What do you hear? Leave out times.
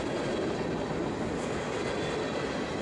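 A freight train's covered hopper and tank cars rolling steadily past close by: steel wheels on the rails, with a continuous loud rolling noise that swells and eases slowly as cars go by.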